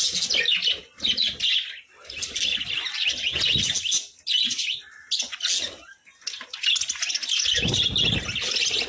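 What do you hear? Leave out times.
A flock of budgerigars chattering and chirping continuously.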